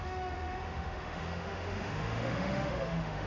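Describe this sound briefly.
Diesel lorry with a drawbar trailer manoeuvring slowly. Its engine runs throughout, its pitch rising and falling.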